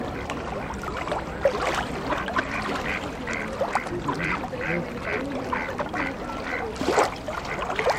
berlin: greenwichpromenade - the city, the country & me: children feeding ducks and swans
the city, the country & me: march 19, 2011
19 March, 16:41